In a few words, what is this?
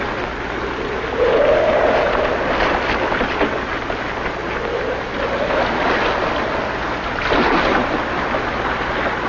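water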